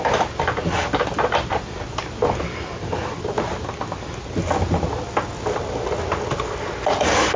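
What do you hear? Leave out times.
Sizzix manual die-cutting machine being loaded and hand-cranked: scattered clicks and clacks of its plastic cutting pads and platform as the die sandwich is set in place and fed through the rollers.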